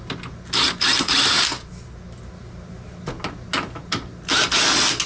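Cordless drill running in two short bursts, each about a second long, backing screws out of a dehumidifier's plastic case, with sharp clicks and taps of the plastic housing between them.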